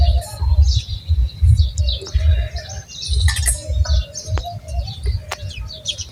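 Sparrows chirping, faint and almost nonstop, over a low rumble, with a few sharp clicks in the second half.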